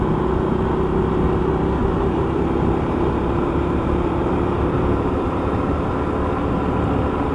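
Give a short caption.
Honda Wave 125 motorcycle being ridden along a road.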